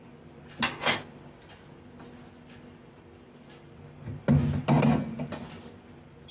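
Light metal clinks of a spoon on a metal plate over a frying pan, two sharper knocks about half a second in, then a louder clatter of several knocks about four seconds in as the metal plate is handled. A low steady hum runs underneath.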